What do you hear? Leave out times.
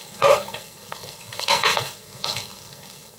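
A spoon scraping and knocking against a ceramic mixing bowl as thick, doughy homemade putty is stirred.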